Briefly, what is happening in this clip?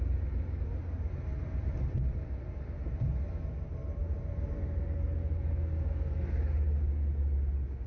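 Car driving on the road: a steady low rumble of engine and tyres.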